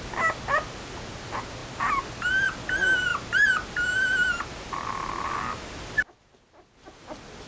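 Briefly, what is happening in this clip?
Eight-day-old puppies whimpering and squeaking in high, thin cries. A few longer wavering cries come first.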